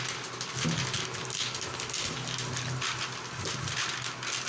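Clear plastic sheet rustling and crinkling in short, irregular bursts as potato dough under it is rolled flat with a bottle used as a rolling pin.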